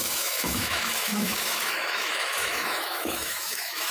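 Sliced onions, tomatoes and green chillies sizzling in hot oil in a pot as they are stirred with a spatula. The sizzle comes up suddenly at the start and stays steady, with a few low knocks of the spatula against the pan under it.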